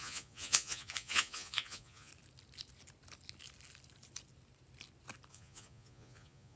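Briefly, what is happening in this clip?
Glossy slime squeezed and pressed by hand, making bursts of sticky crackling and popping.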